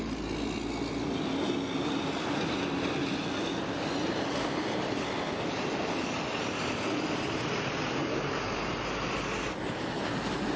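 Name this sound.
traffic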